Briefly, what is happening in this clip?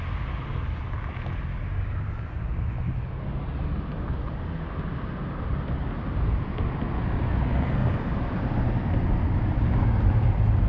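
Steady vehicle road noise.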